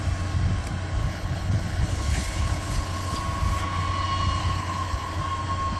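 FPV racing drone's motors whining in flight, heard from a distance as a wavering tone that comes in a couple of seconds in, over a steady low rumble.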